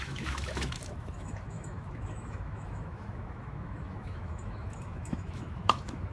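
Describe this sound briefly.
Water splashing and sloshing in a plastic kiddie pool as a dog wades and noses at floating toys, in irregular bursts.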